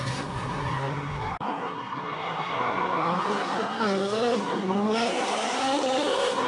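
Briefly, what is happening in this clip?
Nissan S13 Silvia drift cars sliding, their engines revving up and down hard, bouncing and falling away, with squealing tyres. The sound changes abruptly a few times.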